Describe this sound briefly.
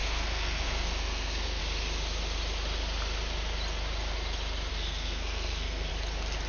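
Wind buffeting the microphone outdoors.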